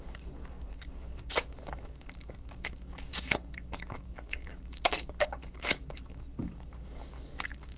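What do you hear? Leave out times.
Close-miked eating sounds: wet chewing and lip smacks of rice and mutton curry eaten by hand, with scattered sharp clicks and crunches as meat is bitten from a mutton bone. A steady low hum runs underneath.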